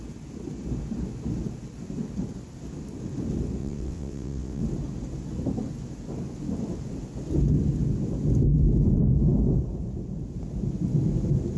Sound effects > Natural elements and explosions
THUN-Samsung Galaxy Smartphone, CU Thunder, Rumble, Muffled, LFE Nicholas Judy TDC
A muffled lfe thunder rumble.
lfe, muffled, Phone-recording, rumble, thunder